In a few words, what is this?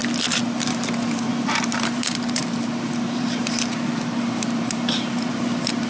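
toy parts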